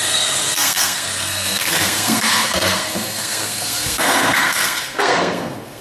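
Small electric RC helicopter's motor and rotor whine, fading out in the first couple of seconds, followed by a series of sharp knocks and clattering impacts.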